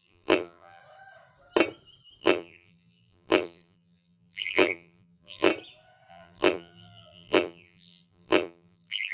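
Miniature clay bricks clicking as they are set down one after another, about one click a second. Chickens cluck faintly in between.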